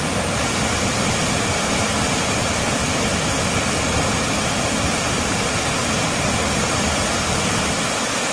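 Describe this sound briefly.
Waterfall, one main fall and a thin side fall, pouring over a rock ledge into a rocky creek: a steady, unbroken rush of falling water.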